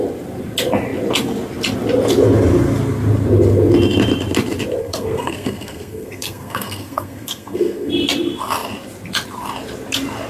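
A person chewing a mouthful of rice and masaura (dried lentil nugget) curry close to the microphone, with many sharp, wet mouth clicks and smacks.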